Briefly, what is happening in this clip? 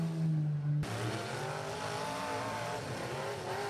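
Several demolition derby cars' engines revving hard, pitch rising and falling over and over as they accelerate and back off in the dirt arena. The engine sound changes abruptly a couple of times.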